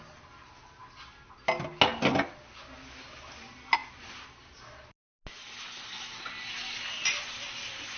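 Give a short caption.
A metal cooking utensil knocking and clanking against a metal wok.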